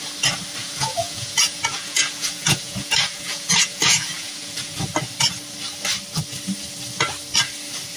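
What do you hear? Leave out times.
Stir-frying bitter gourd with minced meat and spring onions in a stainless steel pan. A cooking utensil scrapes and clicks irregularly against the pan over a steady sizzle.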